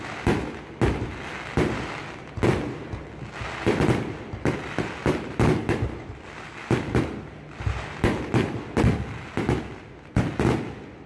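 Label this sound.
fireworks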